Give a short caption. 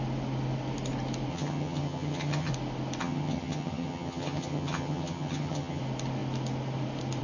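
Scattered, irregular clicks of a computer keyboard and mouse in use, over a steady low hum.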